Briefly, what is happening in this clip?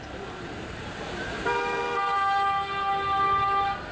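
Vehicle horns honking over steady street and traffic noise.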